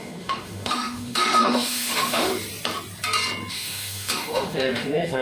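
Metal spatula scraping and knocking against a metal wok as chicken pieces are stirred in a little hot liquid, with the liquid sizzling underneath.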